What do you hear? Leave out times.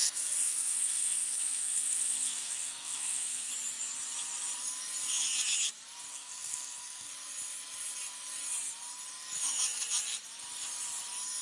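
A few light clicks and taps of small metal parts being handled, with one sharp knock.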